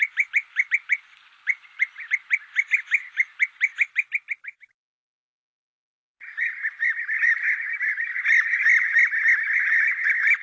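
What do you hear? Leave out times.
European bee-eaters calling.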